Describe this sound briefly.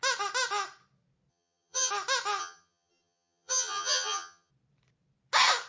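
A dog's squeaky toy squeezed again and again, each squeak rising and falling in pitch. There is one short squeak.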